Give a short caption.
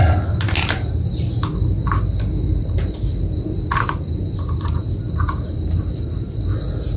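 Steady high, pulsing cricket chirping in the background, with a few light clicks from hands handling the brush cutter's plastic air filter cover.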